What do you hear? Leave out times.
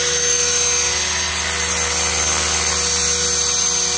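Align T-Rex 500 RC helicopter in flight: its electric motor and spinning rotor blades make a continuous high whine and buzz that swells and fades a little.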